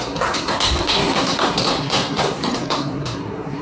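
A quick, irregular run of sharp taps, about a dozen over some three seconds.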